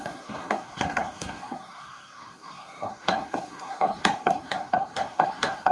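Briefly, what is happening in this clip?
Wooden spoon stirring a sauce in an aluminium saucepan, knocking and scraping against the pan with a light metallic ring.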